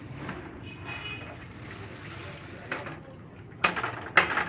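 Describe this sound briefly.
Large aluminium cooking pot and lid clanking.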